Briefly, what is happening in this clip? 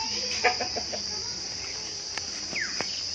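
Steady high-pitched insect chorus droning without a break, with a few faint short bird calls and light clicks over it.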